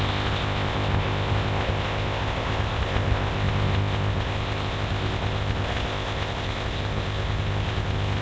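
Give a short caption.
Align T-Rex 450 electric RC helicopter in flight, heard from a camera mounted on the helicopter itself: a loud, steady drone of the spinning rotor and drivetrain, with a low, even hum underneath.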